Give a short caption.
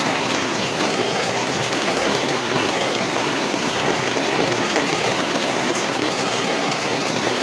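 Heavy rain falling steadily: a dense, even hiss of rain with fine ticks of individual drops striking close by.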